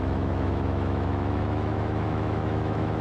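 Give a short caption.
Small propeller engine of a light aircraft running steadily in flight, its pitch dipping and recovering a few times.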